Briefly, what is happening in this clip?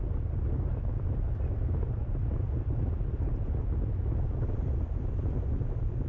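Wind buffeting the microphone of a camera on a bicycle moving at racing speed: a loud, steady low rumble.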